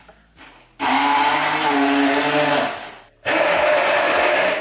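Electric stick blender puréeing spinach with garlic, cheese and oil in a tall beaker. It runs in two bursts of about two seconds each, with a short break between, starting about a second in.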